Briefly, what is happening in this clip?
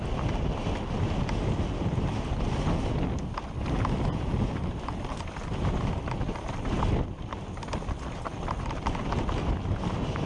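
Wind buffeting a helmet-mounted camera's microphone, over the steady rattle and clatter of a mountain bike descending fast over rocks and loose stones.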